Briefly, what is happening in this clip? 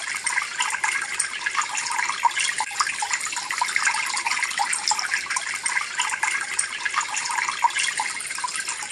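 Homemade cement bird bath fountain running: water welling out of the top ball and trickling and splashing down the fountain in a steady patter of small splashes.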